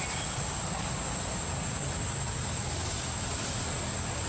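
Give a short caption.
Forest ambience dominated by a steady, high-pitched insect drone, over a low rumble.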